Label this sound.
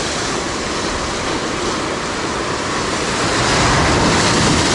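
ocean surf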